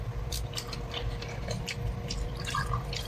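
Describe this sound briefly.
Small clicks and smacks of eating at a table, hands and utensils on a foil tray.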